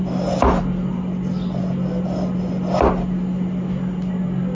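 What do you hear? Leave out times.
Santoku knife slicing through a peeled raw potato.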